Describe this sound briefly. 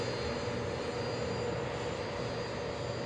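DR class 228 (V180) diesel-hydraulic locomotive running under power: a steady engine drone with a high whine.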